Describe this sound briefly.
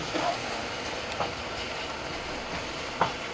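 Rohu fish roe frying in oil in a pan, a steady sizzle.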